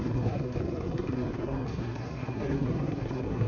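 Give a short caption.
Quad bike engine running steadily while being ridden at an even speed.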